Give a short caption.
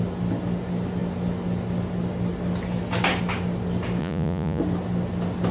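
Sheet-metal back plate and wiring being handled inside a steel electrical enclosure: a handful of scattered metallic clicks and knocks over a steady low hum.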